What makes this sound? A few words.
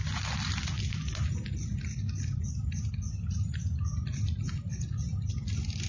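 insects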